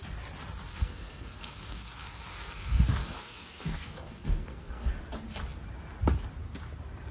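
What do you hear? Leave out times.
Footsteps and the handling of hay while a person fetches alfalfa and carries it out.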